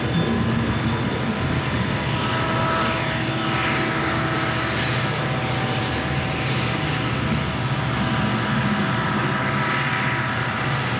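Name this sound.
diesel locomotive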